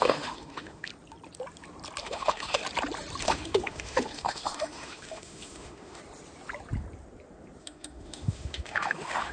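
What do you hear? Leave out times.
A small hooked fish splashing at the water's surface as it is reeled in to the bank, the splashes coming in irregular bursts and dying down as it is lifted out of the water.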